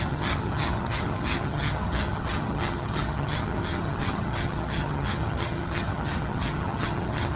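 Water sprayer hissing onto a car's paintwork in even pulses, about four a second, over a low hum that comes and goes.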